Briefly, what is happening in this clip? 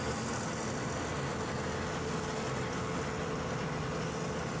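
Steady, traffic-like mechanical rumble with a constant hum.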